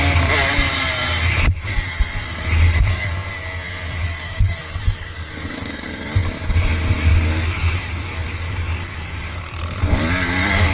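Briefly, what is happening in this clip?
Dirt bike engine revving up and down as the throttle is opened and closed.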